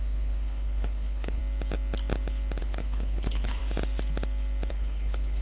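Steady electrical mains hum with faint, irregular clicks scattered through it.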